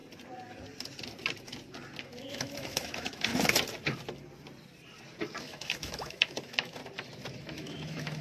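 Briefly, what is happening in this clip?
A flock of teddy pigeons cooing.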